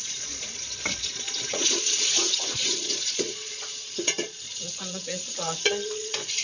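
Onions and garlic paste sizzling in hot oil in a metal pot, a steady hiss, with a metal spoon stirring and knocking against the pot now and then.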